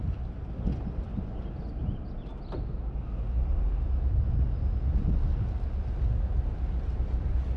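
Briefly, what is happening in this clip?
A car running and driving, with wind rumbling on the microphone.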